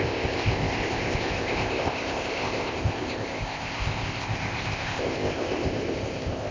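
Steady low engine hum under wind noise on the microphone, the hum fading out about five seconds in.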